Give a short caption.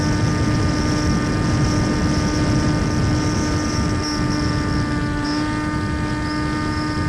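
Electric motor and propeller of a Quanum Observer RC plane running at steady cruise throttle: a steady whine over wind rush.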